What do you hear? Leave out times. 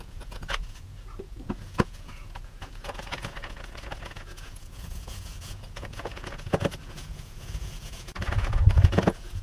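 Painting a textured wall with a roller: scattered knocks and clicks of the roller and paint tray, and stretches of sticky rasping as the roller runs over the wall.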